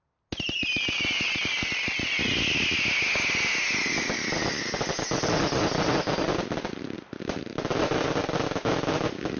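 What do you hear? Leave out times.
Fireworks battery firing a rapid barrage.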